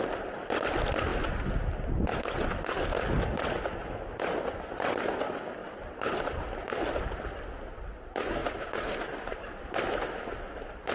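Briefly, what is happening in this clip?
Fireworks display.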